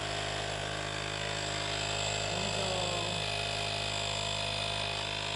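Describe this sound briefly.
Audew 12 V portable tire inflator's small electric air compressor running steadily, a continuous hum with a high whine, pumping air into an inflatable. It is running off the car's 12 V socket with the engine off.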